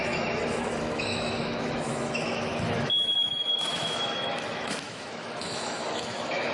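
Volleyball being played in an echoing gym: the ball being hit and sneakers squeaking on the hardwood court, with one long steady referee's whistle blast a little past the middle.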